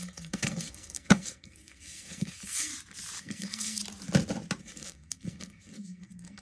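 Packets of nail polish strips being handled: crinkling packaging with scattered sharp taps and clicks, the sharpest about a second in.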